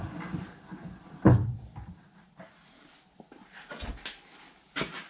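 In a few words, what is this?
power tool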